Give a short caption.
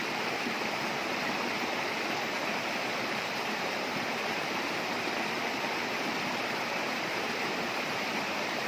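Small rocky stream rushing steadily over stones and little cascades.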